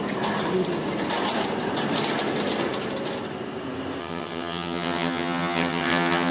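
Hand pallet truck rolling across a concrete floor: a steady rumble from its small load wheels and steering wheels, with rattles and knocks from the steel frame and forks.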